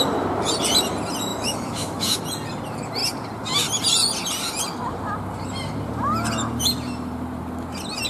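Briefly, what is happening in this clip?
Rainbow lorikeets feeding, giving many short, shrill chattering calls, one after another.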